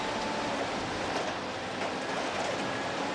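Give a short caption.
Liebherr R962 hydraulic crawler excavator working under load: heavy diesel running steadily with a hydraulic whine that rises and falls as it digs and swings, and a few knocks of rock and steel in the bucket and truck bed.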